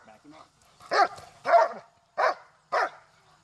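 German Shepherd barking up at a helper's bite sleeve during protection work: six loud, sharp barks about half a second to a second apart.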